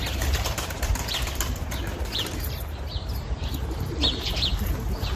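Turkish tumbler pigeons in their loft cooing softly, with a few short, high bird chirps scattered through, over a low steady rumble.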